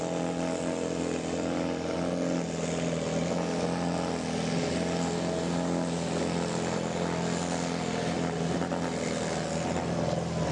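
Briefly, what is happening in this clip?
A diesel farm tractor's engine, a New Holland, running flat out under heavy load as it drags a pulling sled, with a steady loud engine note.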